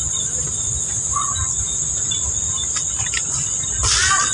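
Insects chirring steadily at a high pitch, faint. Near the end a few sharp clicks and knocks break in, the first the loudest.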